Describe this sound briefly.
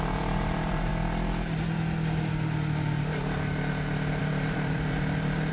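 Honda CBR250RR's parallel-twin engine running while riding.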